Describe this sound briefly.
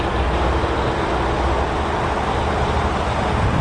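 Steady traffic rumble: a low, even hum under a constant hiss, with no distinct events.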